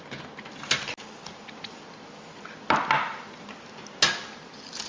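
Hot glass mason jars clunking against an enamel roasting pan and being set down on a wooden cutting board as they are lifted out of their water bath: three sharp knocks a second or so apart.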